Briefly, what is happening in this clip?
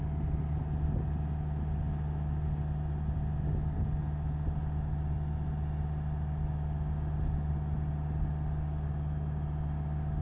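A vehicle engine running steadily with an even, low drone and no change in pace.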